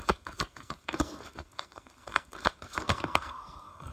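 A deck of tarot cards being shuffled by hand: a quick, irregular run of card snaps and flicks.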